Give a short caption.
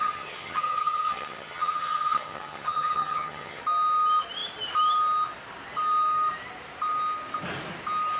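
Tractor-trailer backing up.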